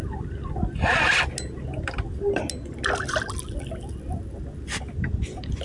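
Water lapping around a kayak under a steady low rumble, with scattered small clicks and knocks from a fishing rod and reel being handled while a hooked fish is played.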